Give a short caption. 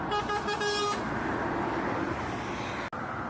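Steady motorway traffic noise from passing cars and lorries, with lorry air horns sounding over it.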